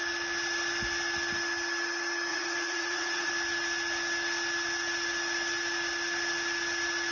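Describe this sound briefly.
A loud, unchanging electric whir with a low hum and a high whine running steadily through it, like a power tool held at constant speed.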